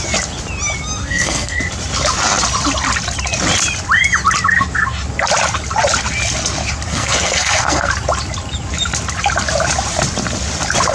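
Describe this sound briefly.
Shallow muddy water splashing and sloshing as someone wades and gropes in it by hand, with irregular splashes and drips.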